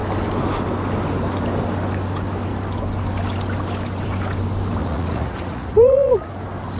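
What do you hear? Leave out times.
Shallow sea water sloshing and washing around a person wading out through small waves, under a steady low hum.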